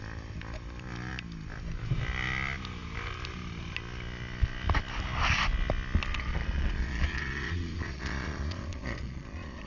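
Motorcycle engines revving while riding, the pitch rising and falling several times, with a brief rush of noise a little past halfway.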